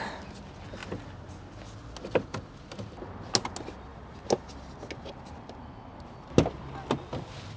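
Hard plastic clicks and knocks as the loose radiator fan shroud cover of a Mercedes Sprinter van is pressed back onto its clips, several separate snaps with a louder knock near the end.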